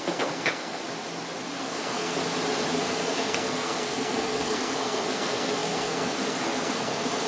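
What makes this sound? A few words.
kitchen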